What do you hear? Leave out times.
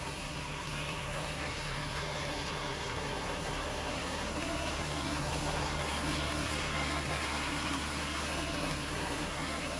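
Yanmar F6 compact tractor's diesel engine idling steadily.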